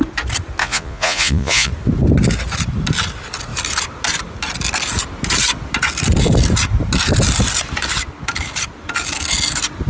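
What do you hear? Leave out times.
Small pointing trowel scraping and smoothing pointing compound along roof ridge caps in many short, irregular strokes. A few dull low thumps come through around the early and middle parts.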